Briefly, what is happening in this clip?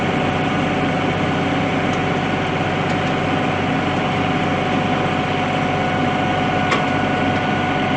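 An engine idling steadily with a constant whine over its running.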